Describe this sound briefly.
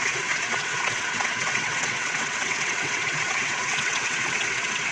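Steady rushing of creek water.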